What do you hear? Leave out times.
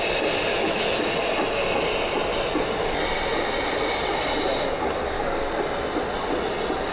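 LGB G-scale model train running along its track: a steady rolling rattle with fast, regular clicking of the wheels over the rails, and thin high steady tones above it.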